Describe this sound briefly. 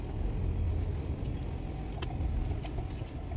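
Road noise heard inside a car's cabin: a steady low rumble of engine and tyres.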